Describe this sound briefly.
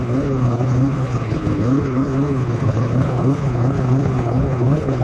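Polaris Khaos 850 Turbo snowmobile's two-stroke engine running steadily.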